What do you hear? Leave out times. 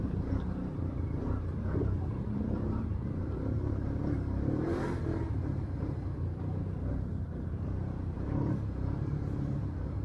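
ATV engine running at low trail speed over rough ground, rising and falling with the throttle. A few sharp knocks stand out over it, from the machine jolting over rocks.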